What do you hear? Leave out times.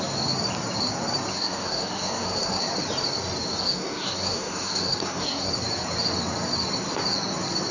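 Crickets chirping steadily in a fast, continuous pulsing trill.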